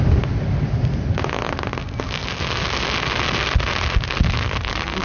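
Fireworks going off: a cluster of sharp bangs about a second in, then a dense crackle of bursting stars, with three sharp low thumps near the end.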